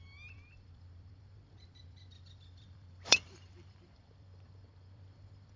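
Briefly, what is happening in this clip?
A golf driver striking a ball off the tee.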